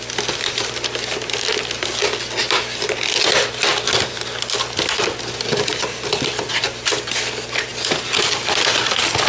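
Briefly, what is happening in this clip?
Cardboard box and clear plastic packaging being opened and handled.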